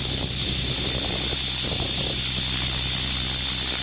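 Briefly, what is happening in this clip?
Drone's electric motors and propellers running at a steady hover-like drone, a constant whine made of several steady tones from low to high, heard on the drone's own microphone.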